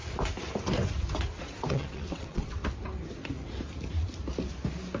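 Footsteps walking along a corridor, a run of short knocks about two a second over a low rumble of camera handling.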